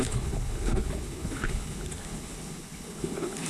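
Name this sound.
boat at sea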